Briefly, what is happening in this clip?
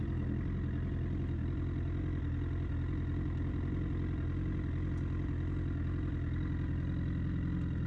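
Sport motorcycle engine idling steadily.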